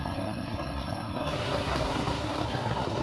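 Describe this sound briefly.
Roar of a Falcon 9 rocket's nine Merlin 1D engines during ascent.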